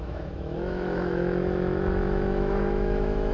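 Motorcycle engine pulling hard under acceleration: about a second in, its pitch rises, then keeps climbing slowly as the bike gathers speed. Wind buffets the microphone throughout.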